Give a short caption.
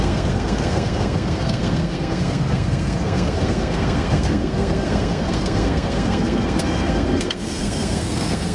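Cab interior of a 060-DA (LDE 2100) diesel-electric locomotive under way: the Sulzer diesel engine and running gear make a steady loud rumble.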